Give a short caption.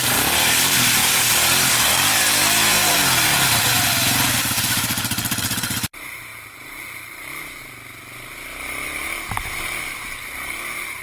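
Yamaha ATV's single-cylinder four-stroke engine revving up and down under throttle on wet, muddy ground.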